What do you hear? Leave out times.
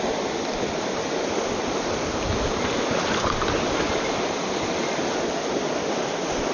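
A mountain stream rushing steadily over a rocky riffle.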